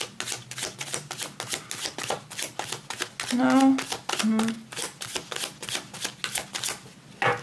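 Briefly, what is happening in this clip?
A tarot deck shuffled by hand.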